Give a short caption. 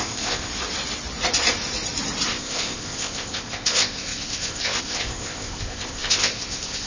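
PCB through-hole auto insertion machine running.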